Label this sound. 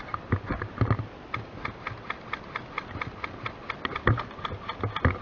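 airsoft gun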